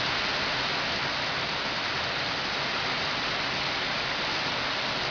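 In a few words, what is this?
rain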